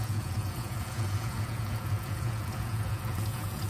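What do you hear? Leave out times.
Hot oil sizzling and bubbling as battered tempura and onion-and-carrot kakiage fritters deep-fry in a pan, over a steady low hum.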